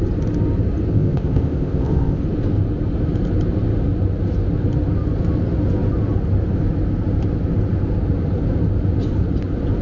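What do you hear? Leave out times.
Steady low rumble of a jet airliner's engines and rushing airflow, heard inside the cabin by the over-wing window in flight.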